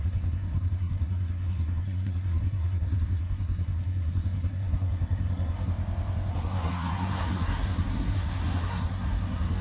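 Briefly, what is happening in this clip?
A side-by-side UTV's engine revving up and down as it drives into a deep muddy water hole.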